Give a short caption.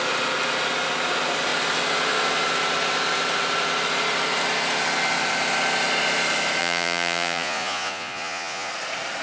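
Diesel engine of a heavy tractor unit running steadily as it slowly tows a heavy load on a multi-axle trailer past, a continuous drone whose pitch drifts slightly.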